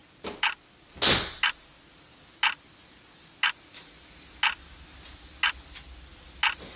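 Clock ticking steadily once a second, with one louder thump about half a second in and a faint low rumble building toward the end.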